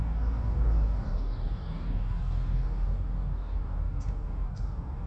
all the mornings of the ... - apr 27 2013 sat
Maribor, Slovenia